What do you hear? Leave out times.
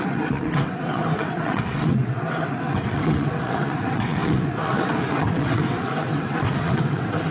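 A long metal ladle stirring and scraping through thick haleem in a large metal cooking pot, in continual uneven strokes with frequent knocks against the pot.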